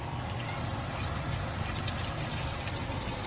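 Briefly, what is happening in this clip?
Battered pakoras deep-frying in a pot of hot oil: a steady sizzle with scattered small crackles and pops.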